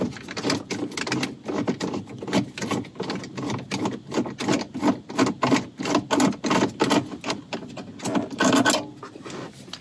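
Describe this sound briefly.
Hand ratchet clicking in runs of quick ticks as the 10 mm bolts holding the factory radio are loosened, with metal tools tapping and rattling against the dash.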